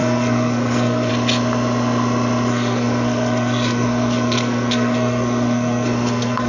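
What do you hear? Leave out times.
Scissors snipping through fabric in faint, irregular cuts as the seam allowances of a doll dress and its lining are trimmed and the corners clipped, over a steady low hum.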